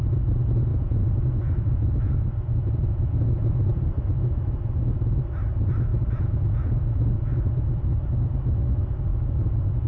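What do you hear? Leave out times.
Steady low rumble of wind buffeting an outdoor microphone. Short bird calls come through it now and then.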